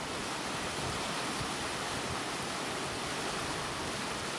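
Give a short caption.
Muddy floodwater from a flash-flooded creek rushing and churning through trees and past a highway culvert, a loud steady rush. Gusts of wind buffet the microphone several times.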